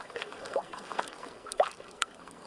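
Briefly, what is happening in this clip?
A small stream trickling and babbling in a steady run of little bubbling plops.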